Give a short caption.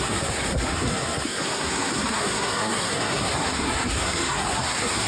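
Sea surf washing onto a sandy beach, with wind buffeting the microphone in uneven low rumbles.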